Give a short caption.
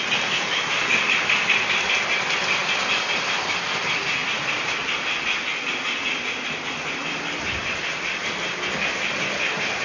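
O-scale model trains running on three-rail track: a steady clatter and whir of wheels and motors on the rails.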